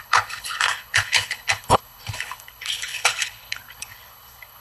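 Sharp small clicks and taps of a laptop motherboard and its parts being handled and seated into the plastic palmrest chassis. There are about six in the first two seconds, then a few softer ones.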